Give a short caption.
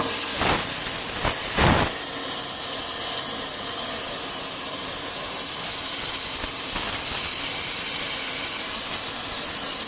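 Plasma torch of a CNC-6000P pipe-cutting machine hissing steadily as it cuts a steel pipe.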